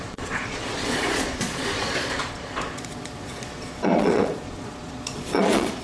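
Stainless steel mesh screen and machined metal carb scoop being handled: a scraping rustle, then two sharp metallic clinks about a second and a half apart, the first the louder.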